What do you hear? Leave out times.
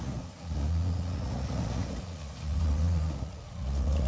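Nissan Patrol's engine revving under load in about four surges, rising and dropping, as the SUV works itself out of the mud.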